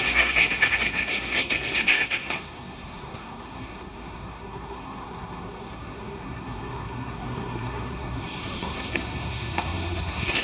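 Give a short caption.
Noodles being stir-fried in a wok: steady sizzling with the scrape and clatter of a metal spatula against the pan.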